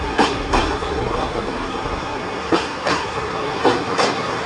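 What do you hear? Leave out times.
Train Suite Shiki-shima (JR East E001 series) rolling slowly past: its wheels click sharply and irregularly over rail joints above a steady low rumble.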